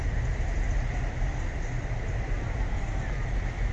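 Steady street noise dominated by a low rumble, with no distinct events.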